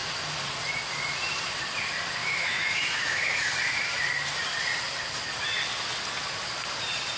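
Steady forest background hiss, with a run of short, high chirping calls from about one to five seconds in.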